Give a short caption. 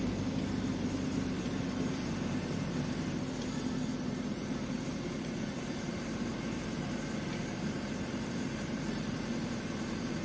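PAZ-320414-05 Vektor city bus engine running steadily with road noise as the bus drives, heard from the driver's cab.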